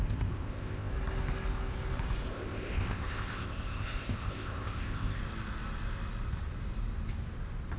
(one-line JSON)
{"title": "東大路二段16號, Hsinchu City - basketball and traffic sound", "date": "2017-09-27 17:12:00", "description": "Next to the basketball court, traffic sound, Binaural recordings, Sony PCM D100+ Soundman OKM II", "latitude": "24.81", "longitude": "120.97", "altitude": "21", "timezone": "Asia/Taipei"}